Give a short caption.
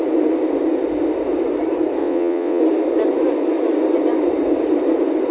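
Airliner cabin noise on final approach: a steady rush of jet engines and airflow.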